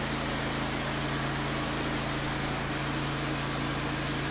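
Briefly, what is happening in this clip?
Wood-Mizer LT15 band sawmill running, its blade cutting through a pine log with a steady engine note and a hiss of sawing.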